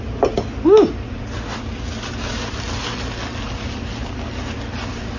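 Two or three light clicks of eating, then a short hummed sound rising and falling in pitch about half a second in. After that, faint rustling of a cloth rubbed over the face to wipe off sweat from the spicy food.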